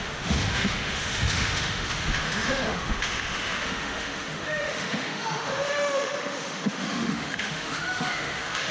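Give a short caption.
Ice hockey game sound in an indoor rink: spectators talking and calling out, over a steady noisy bed with scattered sharp clacks of sticks and puck.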